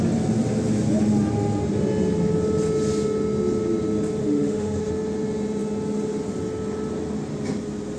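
AKSM-321 trolleybus heard from inside while under way: the electric traction drive whines in several steady tones over a low rumble of the running gear, and one tone glides down about three and a half seconds in.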